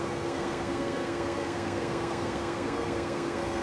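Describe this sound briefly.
Steady drone inside a city transit bus: engine and ventilation running, with a constant low hum over an even rush of noise.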